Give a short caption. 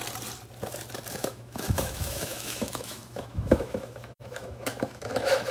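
Plastic shrink wrap being torn and crumpled off a cardboard trading-card box, with a few sharper crackles and knocks as the box is handled.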